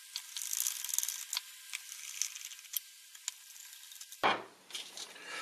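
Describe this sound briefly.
Hand screwdriver turning screws into a speedometer mounting plate on a plastic instrument cluster, with faint scraping and small ticks.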